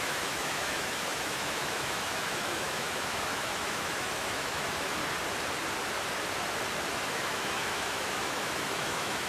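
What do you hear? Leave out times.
Water pouring down a tiered cascade water feature in a steady, even rush.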